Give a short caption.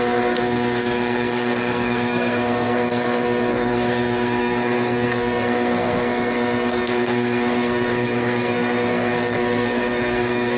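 Plustek MobileOffice S420 portable sheet-fed scanner running a scan, its motor drawing the paper through with a steady whine of several tones that starts abruptly.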